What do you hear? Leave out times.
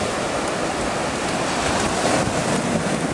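Ocean surf breaking on the beach.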